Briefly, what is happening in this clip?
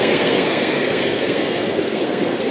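Shallow surf washing up and over a sandy beach: a steady rush of foaming water that slowly eases off.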